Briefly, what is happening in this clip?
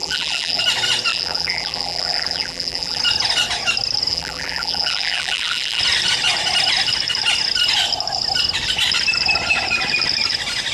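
Several wild birds calling at once, with chirps and rapid trills, over a steady high-pitched pulsing buzz.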